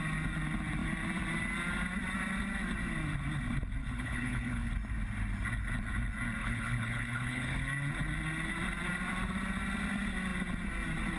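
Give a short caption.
Rotax Max kart's 125cc single-cylinder two-stroke engine heard on board at racing speed, its pitch climbing on the straights and dropping back into the corners, over and over.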